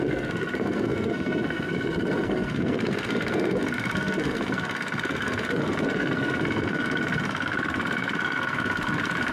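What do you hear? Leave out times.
Kubota RT155 single-cylinder diesel engine of a two-wheel walking tractor running steadily under load as it pulls a loaded trailer.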